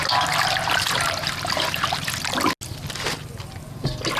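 Water splashing and trickling as hands wash bok choy leaves in a steel basin; it cuts off suddenly about two and a half seconds in and continues more faintly.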